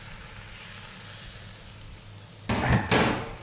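Beef sizzling steadily in a stainless steel pot. About two and a half seconds in, utensils clatter loudly against the pot, with another short knock near the end as the meat is stirred.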